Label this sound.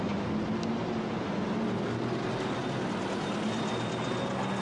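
street traffic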